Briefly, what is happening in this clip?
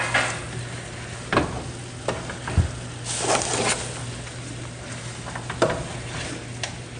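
Chicken curry sizzling as it cooks down in the pot, with scattered knocks and clicks as spice jars and packages are picked up and set down on the counter.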